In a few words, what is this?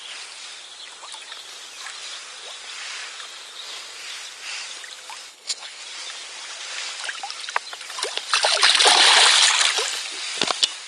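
fish splashing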